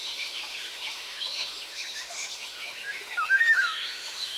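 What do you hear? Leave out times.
Small songbird singing: fast high chirping trills throughout.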